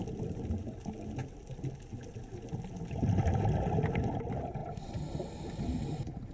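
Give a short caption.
Scuba diver breathing through a regulator underwater.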